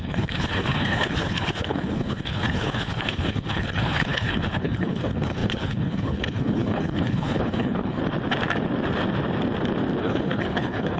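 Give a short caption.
Strong storm wind of Hurricane Irene buffeting the microphone and rushing through the trees as a loud, steady low rumble, with scattered small clicks throughout.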